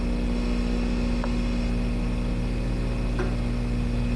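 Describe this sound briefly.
Low, steady electrical mains hum.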